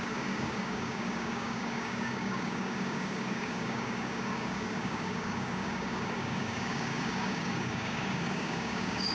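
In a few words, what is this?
backhoe loader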